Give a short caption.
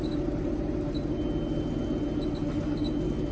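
Alexander Dennis Enviro 200 single-deck bus heard from inside at the rear: its diesel engine and drivetrain run under load over a constant rumble of road noise.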